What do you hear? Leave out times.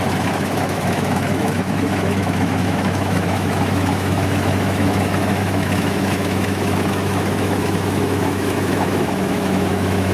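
Kubota DC70 combine harvester's diesel engine running steadily under load while the machine cuts and threshes rice, a steady engine drone with a broad mechanical noise from the working header and threshing gear over it.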